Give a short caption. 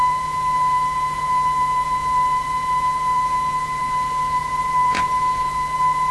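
Steady test tone coming from a CB radio receiver, typical of a tone-modulated signal from a signal generator used to align the receiver.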